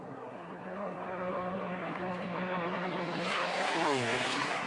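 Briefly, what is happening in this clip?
Columbia 400's turbocharged six-cylinder engine and propeller droning on a low pass, growing louder as the plane approaches.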